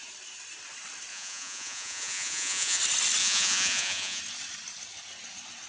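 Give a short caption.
Bachmann HO-scale 2-8-0 model steam locomotive running on sectional track.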